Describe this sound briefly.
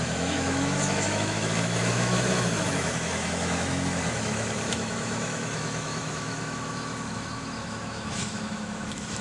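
Diesel bus engine heard from on board, with a burst exhaust.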